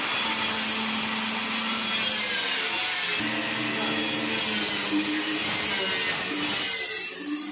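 Handheld electric hand cutter with a small circular blade running at full speed and sawing along a curved line through a plywood top: a loud, steady whine mixed with dense sawing noise. It cuts off abruptly near the end.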